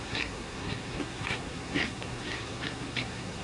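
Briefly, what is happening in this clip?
Close-up chewing and biting of a homemade vegan candy bar: crunching of puffed rice and roasted peanuts under a chocolate coating, with wet mouth sounds.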